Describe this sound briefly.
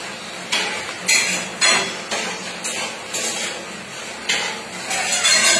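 Irregular sharp clicks and clatters of cats' claws and paws scrabbling on ceramic floor tiles as a mother cat and kitten play-fight, over a steady low hiss.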